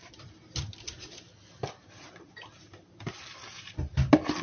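Ground-meat mixture being scraped by hand out of a plastic bowl onto a parchment-lined baking tray: a few faint, light knocks and a soft rustle of the paper.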